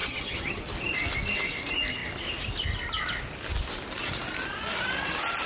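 Birds chirping and calling in short, curving notes, with a louder arching call about five and a half seconds in.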